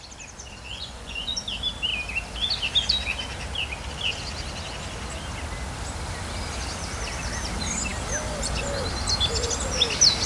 Soundscapes > Nature
A morning recording at Gerntleshaw Common, Staffordshire.
ambience, birds, field-recording, nature, wind